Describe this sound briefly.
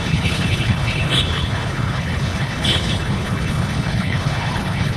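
Road traffic moving through a flooded street: a steady low rumble of engines, with a few short vehicle horn toots.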